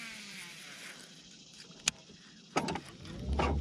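Baitcasting reel: a whirring whine that falls in pitch and fades over about a second, then a sharp click about two seconds in, followed by the reel being handled and cranked, with a low hum joining near the end.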